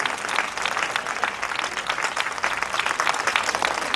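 Crowd applauding, many hands clapping steadily, greeting a home run.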